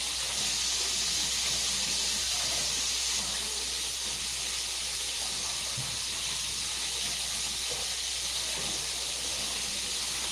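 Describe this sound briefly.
Steady hiss of food cooking on a kitchen stove, with a couple of faint knocks.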